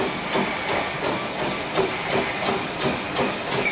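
Treadmill in use: the running belt and motor hiss steadily under a regular beat of running footfalls on the deck.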